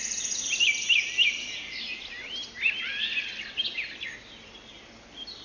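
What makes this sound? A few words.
songbird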